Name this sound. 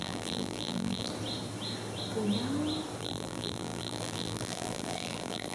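bird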